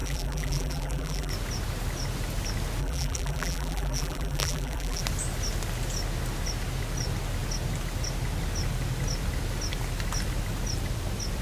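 Field ambience: a long, evenly spaced series of short high-pitched chirps, about two a second, over a low steady rumble, with a few faint ticks.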